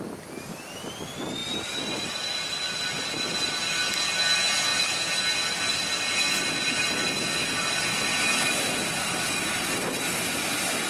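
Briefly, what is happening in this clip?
A business jet's twin rear-mounted turbofans spooling up to takeoff power.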